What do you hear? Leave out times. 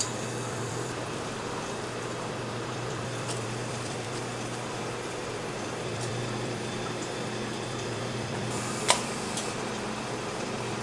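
Steady low hum of kitchen machinery, with a few sharp clicks and taps from the spatula and steel mixing bowl while thick cake batter is scraped and poured into paper-lined cake tins.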